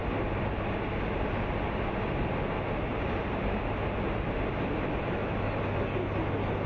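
Steady rushing background noise of a large industrial assembly hall with a constant low hum, unchanging throughout.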